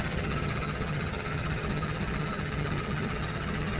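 Aircraft engines running steadily: an even hiss with a high whine over a low rumble.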